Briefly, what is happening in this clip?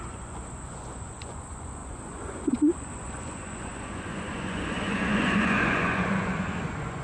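Insects, crickets by the sound tags, trilling in a steady high thin tone throughout.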